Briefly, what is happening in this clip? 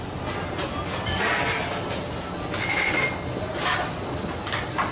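Restaurant kitchen clatter: dishes, utensils and metal pots knocking and clinking over a steady background.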